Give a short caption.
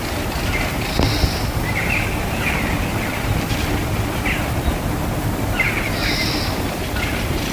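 Morning birdsong from several birds.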